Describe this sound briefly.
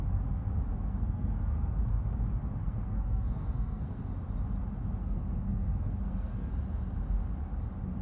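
Outdoor ambience in a meadow: a steady low rumble.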